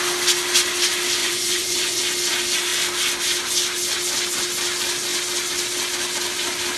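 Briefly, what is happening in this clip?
Metro Vac Master Blaster 8 HP pet blower running steadily: a rush of air with a constant steady whine, used to blow the shedding undercoat out of a Siberian husky's coat.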